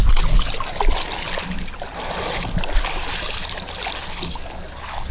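Water splashing and sloshing in a shallow creek as a hooked pike is pulled in and landed, with scattered knocks and a low rumble on the microphone.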